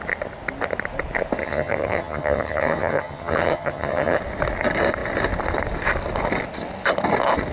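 Irregular light clicks and crunches on the ice, from gear being handled and boots stepping on the frozen surface, with louder clusters about three seconds in and again near the end as a second person walks up.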